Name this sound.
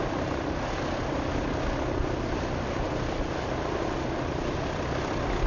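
radial engine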